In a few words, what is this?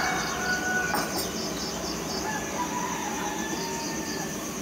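rooster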